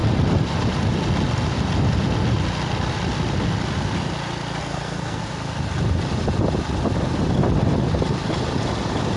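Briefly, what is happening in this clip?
A vehicle's engine running steadily on the move, with wind and road noise rushing over the microphone; the engine swells a little a couple of times as the road winds.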